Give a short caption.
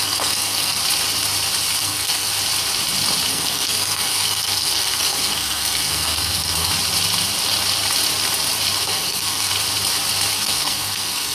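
Diced chicken and squash sizzling steadily in a frying pan, with small pops throughout and a couple of sharper crackles.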